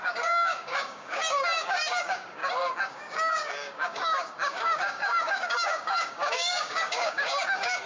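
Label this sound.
goose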